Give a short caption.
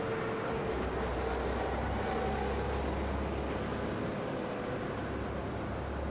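Heavy tractor-trailers hauling E5 series Shinkansen cars driving past one after another, with other traffic: diesel engines running with a low throb that comes and goes, over steady tyre and road noise.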